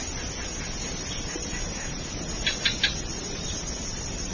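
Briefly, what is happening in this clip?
Insects buzzing in one steady, continuous high-pitched tone.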